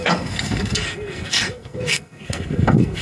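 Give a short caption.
Scattered clicks and light scrapes of a wrench and hands working a brass compression elbow on a solar collector's copper pipe, with faint voices in the background.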